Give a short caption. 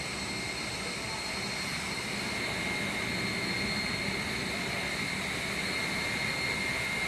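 Steady drone of a running centrifugal chiller, with a high whine over a broad mechanical rush.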